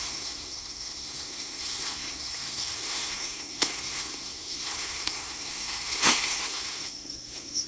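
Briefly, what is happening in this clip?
Steady hissing rustle with scattered crackles and snaps.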